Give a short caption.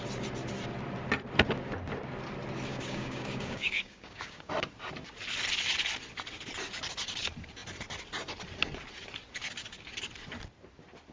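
Belt grinder motor running steadily.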